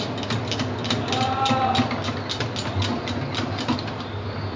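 Metal wire whisk beating thick besan batter in a ceramic bowl, its wires clicking against the bowl in quick irregular ticks that thin out after about three and a half seconds.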